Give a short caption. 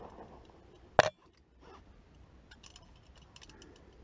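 Metal climbing gear on a harness clinking and jingling as a climber moves on rock, in scattered short clicks.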